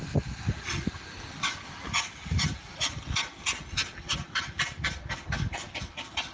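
Steam-powered motorcycle pulling away, its steam exhaust chuffing in sharp puffs that come quicker and quicker as it gathers speed. A thin high whistle sounds on some of the puffs.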